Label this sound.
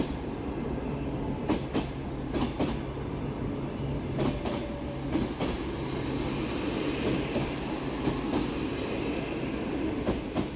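passenger train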